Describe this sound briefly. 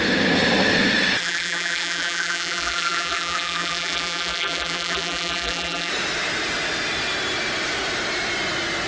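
F-16 fighter jet's engine running on the ground: a steady high whine over a rushing hiss, in several clips that cut in and out abruptly.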